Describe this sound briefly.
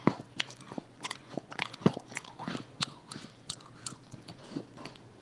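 A person chewing crispy fried chicken right at a small microphone: many sharp, irregular crunches and mouth clicks.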